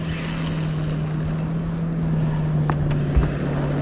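Boat motor running with a steady low hum, under a haze of water and wind noise. There is a small click about three seconds in.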